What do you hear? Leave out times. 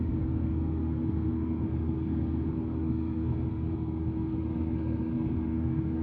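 Cabin noise of a Boeing 737-900ER's CFM56-7B turbofan engines at climb power, heard inside the cabin beside the wing: a loud, steady low drone with a constant hum tone running through it.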